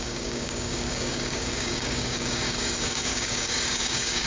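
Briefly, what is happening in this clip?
Grated cauliflower sizzling in a hot frying pan.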